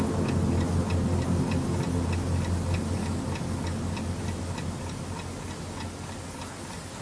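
Steady faint ticking, about three ticks a second, over a low drone that slowly fades away.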